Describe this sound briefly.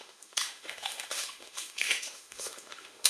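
Close-miked eating sounds of people chewing meat and fufu with ogbono soup by hand: irregular wet chewing, smacking and biting noises, a few sharper ones standing out.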